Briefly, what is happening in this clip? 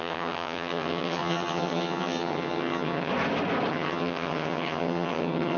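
A formation of F-15C Eagle fighters passing overhead, their twin turbofan jet engines making a loud, steady roar.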